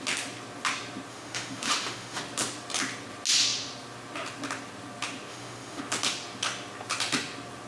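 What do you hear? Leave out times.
Vinyl wrap film crackling and snapping in irregular sharp clicks as it is stretched over a curve and pressed down with a felt-edged hard card, a few strokes drawn out into short rasps.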